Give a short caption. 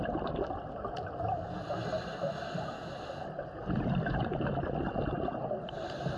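Scuba breathing through a regulator, heard underwater.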